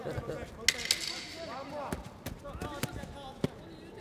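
Boxing gloves and shins landing on a kickboxer's body and guard: about six sharp smacks spread unevenly through, over faint voices.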